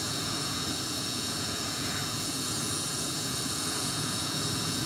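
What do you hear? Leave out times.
Steady hiss from a pot of phosphating solution heating just short of the boil, with small bubbles starting to form on the bottom.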